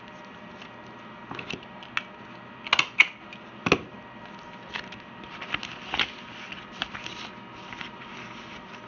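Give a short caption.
Scattered clicks, taps and scratching noises over a steady background hiss and hum.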